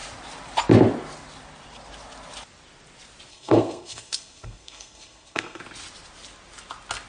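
Metal brake caliper parts knocked and set down on a workbench during disassembly: a loud clunk about half a second in, another about three and a half seconds in, then a few lighter knocks.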